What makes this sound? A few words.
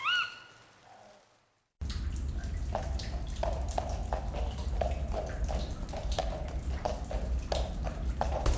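horse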